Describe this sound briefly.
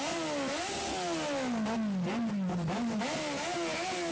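Kawasaki Z800's inline-four engine revved in repeated sharp throttle blips, each rising and dropping back.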